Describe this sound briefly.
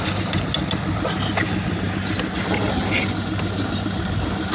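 Steady low hum like an idling engine, with scattered sharp clicks and taps as the model dump truck's parts are handled, and a quick run of three clicks later on.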